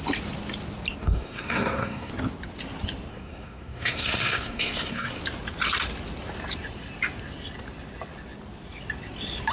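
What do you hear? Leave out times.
Water sloshing and trickling around a kayak on a slow creek, in irregular splashes, over a steady high-pitched insect trill.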